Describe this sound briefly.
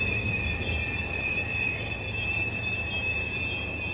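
A regional train's running sound dying away out of view.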